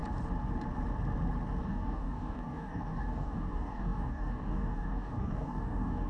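Baja powerboat's engine running steadily while the boat cruises slowly, heard from the bow as an even low rumble.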